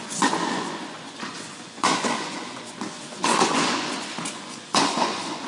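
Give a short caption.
Tennis balls struck by rackets during a rally in an indoor tennis hall.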